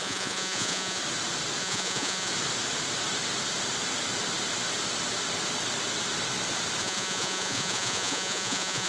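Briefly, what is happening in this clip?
Steady road and wind noise heard inside a moving car: an even, unchanging hiss of tyres on pavement and air rushing past.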